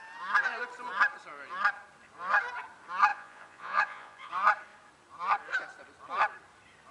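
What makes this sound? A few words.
goose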